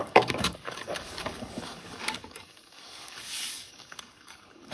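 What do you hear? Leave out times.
Scuffs, light knocks and gritty crunching as a metal straightedge is set against a rough granite wall and a carpenter's pencil scrapes along it.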